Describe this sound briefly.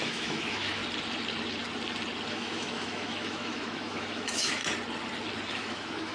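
Potato and cauliflower pieces sizzling as they fry in a kadhai while a perforated metal spatula stirs them, with about nine sharp knocks of the spatula against the pan.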